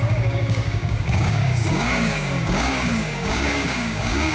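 Motorcycle engine idling, then revved in a run of quick throttle blips, the pitch rising and falling about twice a second, starting a little over a second in.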